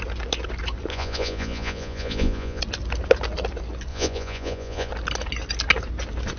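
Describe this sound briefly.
Close-miked eating sounds: a steady run of wet clicks, smacks and chewing as a person eats a steamed momo dumpling and a fried chicken lollipop, with a steady low hum underneath.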